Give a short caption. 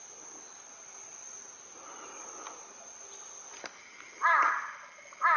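Outdoor ambience.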